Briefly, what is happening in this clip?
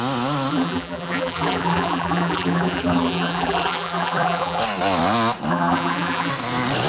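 Several enduro dirt bikes riding past one after another, their engines revving up and down as the riders work the throttle over the trail.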